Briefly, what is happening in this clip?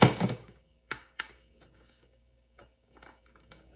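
Handling noise of cardboard craft pieces.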